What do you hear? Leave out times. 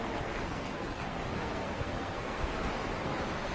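Breaking waves and surf with steady wind noise on the microphone, an even rushing sound without any clear engine note.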